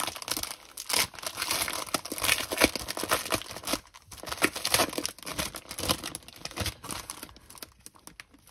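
Plastic packaging crinkling and tearing as it is handled and pulled open by hand, in irregular crackles that die down over the last couple of seconds.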